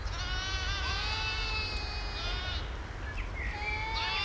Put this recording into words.
Köln, Riehl, Riehler Aue, meadow along river Rhein, a flock of sheep, (Sony PCM D50, Primo EM172)